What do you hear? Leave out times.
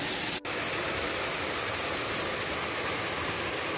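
Waterfall pouring over rock ledges and splashing into a shallow pool: a steady, loud rush of water.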